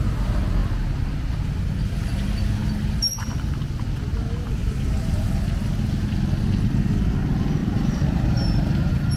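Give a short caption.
Steady rumble of street traffic.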